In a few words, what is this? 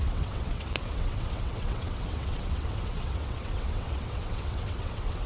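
rain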